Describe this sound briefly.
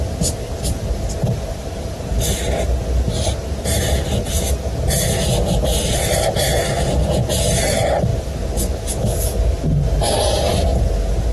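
Orange felt-tip marker scratching on paper in quick back-and-forth colouring strokes, faint, coming in runs with short pauses between them.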